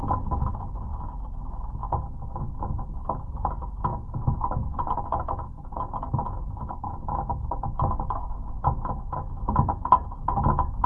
listening to flag pole through my geophone.
Utenos apskritis, Lietuva, 27 March